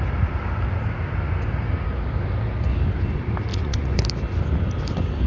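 Steady low rumble of a train running out of sight, with a few light clicks about three and a half to four seconds in.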